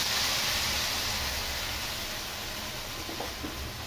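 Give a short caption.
Creamy cashew-paneer paste sizzling loudly as it is poured into hot oil in a kadhai.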